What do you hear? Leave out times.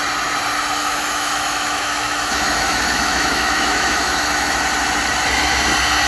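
Heat gun running, its fan motor spinning up to a steady whir with a hiss of blown air, as heat-shrink tubing is shrunk over a battery cable lug.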